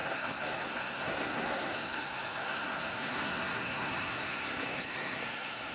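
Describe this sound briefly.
Motor-driven corn grater running steadily while an ear of green corn is grated on it: a steady motor hum under a dense scraping hiss.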